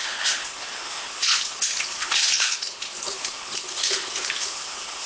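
Baked beans in sauce pouring out of a catering-size tin into a large stainless steel stockpot, sliding out with wet slops, and a few sharp clicks of the tin against the pot about one and a half to two and a half seconds in.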